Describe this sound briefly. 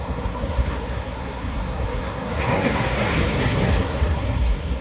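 Surf breaking and washing up the beach, with wind buffeting the microphone.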